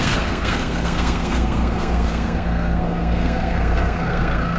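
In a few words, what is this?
subway train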